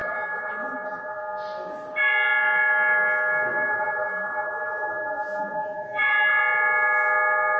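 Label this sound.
bell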